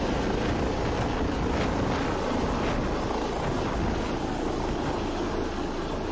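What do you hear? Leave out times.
Helicopter lifting off and flying away, its rotor and turbine very loud.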